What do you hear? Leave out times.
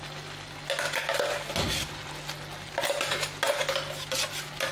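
A steel spoon stirring spinach puree into a simmering masala gravy in a metal kadai.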